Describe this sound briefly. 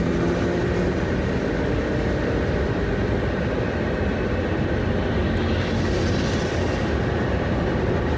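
Car driving along a road: a steady rumble of engine and tyres on the road surface.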